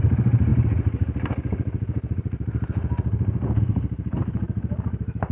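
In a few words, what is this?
ATV engine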